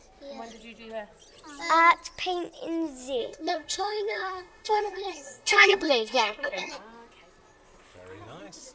Tiles display with 3/4L